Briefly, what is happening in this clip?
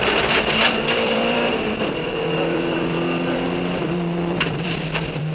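Opel Astra OPC rally car's four-cylinder engine heard from inside the cabin at racing speed.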